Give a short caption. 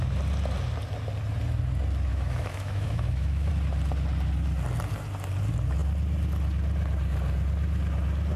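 Wind buffeting the microphone in uneven gusts over the 2005 Chevrolet Silverado 2500HD's 6.0-litre gas V8 running at idle.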